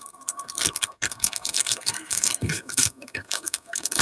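Crinkling and clicking of plastic card sleeves and wrapped packs as trading cards are handled, with a louder crinkle about four seconds in.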